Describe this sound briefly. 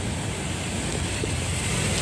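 Steady street traffic noise: motor vehicles running along the road, with a constant low rumble.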